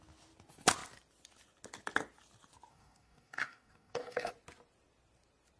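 Plastic play-dough pots and molds being handled: a few short, sharp clicks and crinkling rustles. The loudest comes about a second in, and it falls quiet near the end.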